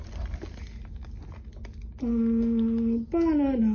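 A voice sings long held notes starting about two seconds in, the second note sliding down in pitch. Before that, faint crinkling of the plastic Ziploc piping bag as white chocolate is squeezed out.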